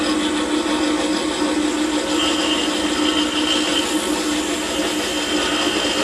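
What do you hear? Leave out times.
Baldor tool grinder motor running steadily with its fine diamond wheel spinning.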